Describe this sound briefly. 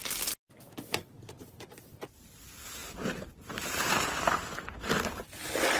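Hands kneading and squeezing slime: crackling, crinkly squishes in repeated swells.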